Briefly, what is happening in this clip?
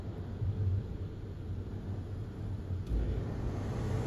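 Low, rumbling noise of a thunderstorm.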